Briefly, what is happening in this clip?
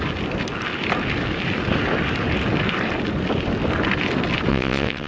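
Wind rushing over the microphone of a camera riding on a mountain bike, with the tyres rolling over a dirt trail and the bike knocking and rattling over bumps.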